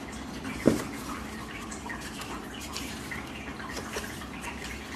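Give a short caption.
Pages of a small paper booklet being turned by hand: faint paper rustles and light ticks.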